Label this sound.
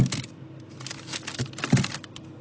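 plastic bag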